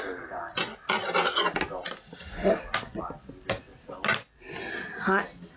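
Metal wire coat hanger being twisted and bent by hand, giving a series of irregular sharp metallic clicks as the wire knocks and scrapes against itself.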